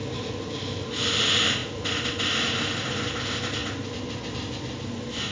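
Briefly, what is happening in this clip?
Waratah Series 2 electric train heard from inside the carriage, running with a steady rumble of wheels on the track and a faint motor whine.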